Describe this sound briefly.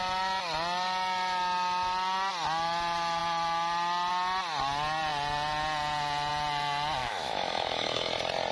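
Two-stroke chainsaw cutting into the trunk of a dead, ring-barked mango tree. The engine pitch keeps dipping and recovering as the chain bogs under load.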